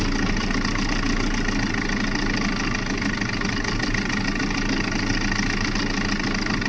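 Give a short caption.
Small outboard kicker motor running steadily at trolling speed, an even engine drone.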